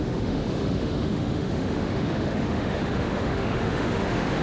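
Steady rush of surf breaking on a sandy beach, mixed with wind buffeting the microphone.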